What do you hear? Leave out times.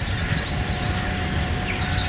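Small songbirds singing repeated quick trills, over a faint, fluctuating low rumble.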